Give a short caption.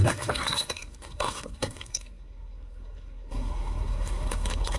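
Car engine running low and steady as the car rolls slowly.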